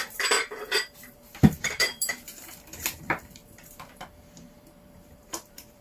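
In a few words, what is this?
wax warmer lamp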